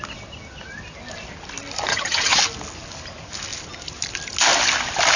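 Water trickling and dripping off a wet cast net as it is gathered and lifted, in two short bursts: one about one and a half seconds in and a louder one near the end.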